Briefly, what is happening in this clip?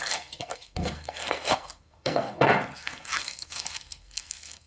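Slime studded with sprinkles and beads being pressed, pulled and kneaded by hand, crackling and popping in irregular bursts, with a couple of deeper, longer squishes along the way.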